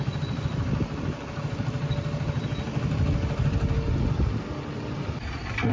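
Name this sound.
backhoe loader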